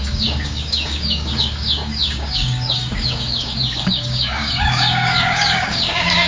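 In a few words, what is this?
rooster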